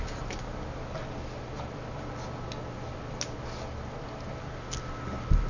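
A Lhasa Apso and a Basset Hound scuffling in play: scattered sharp clicks, the loudest about three seconds in, and a soft thump near the end. No growls or barks.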